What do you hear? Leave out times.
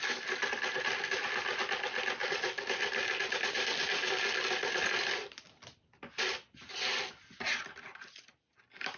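LEGO pieces click and rattle against each other and the table as they are sorted.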